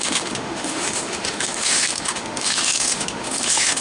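Aluminium foil crinkling and rustling in several bursts as hands tear and peel open a foil wrapper.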